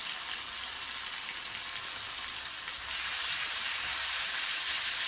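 Ginger-garlic paste sizzling in hot oil in a wok, a steady frying hiss that grows louder about three seconds in.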